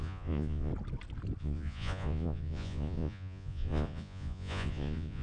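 Wind buffeting the microphone in a steady low rumble, with repeated short splashes of water at the side of a small open fishing boat.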